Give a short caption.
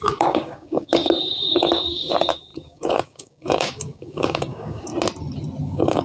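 Close-miked chewing of ice: irregular sharp crunches and bites, one after another.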